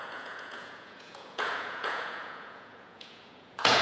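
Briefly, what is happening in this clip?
Table tennis rallies: the ball clicks sharply off the bats and the table in quick back-and-forth succession. Several points are played, with short pauses between the rallies.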